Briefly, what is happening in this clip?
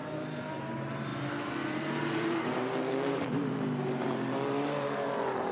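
Several GT race cars passing one after another at racing speed, their engine notes climbing and dropping as they accelerate, change gear and brake for the corners, often with two or more engines heard at once.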